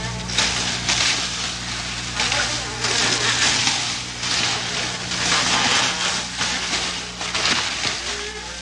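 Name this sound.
rustling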